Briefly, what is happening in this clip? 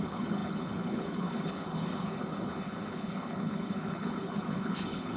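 A hand hammer taps a small forged steel hook held against the anvil a few times.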